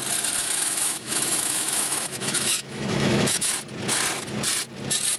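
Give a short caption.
Vertical band saw cutting aluminum sheet: a rasping cutting noise that breaks off and picks up again several times as the sheet is fed.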